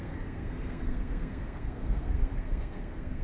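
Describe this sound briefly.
Jet airliner engines heard as a steady, low rumble.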